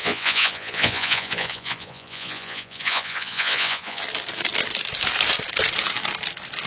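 Plastic packaging crinkling and crackling in irregular sharp bursts as protective plastic corner pieces are worked off magnetic picture frames.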